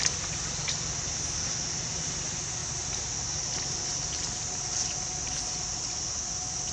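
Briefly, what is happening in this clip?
A steady, high-pitched insect chorus, with a few scattered soft clicks.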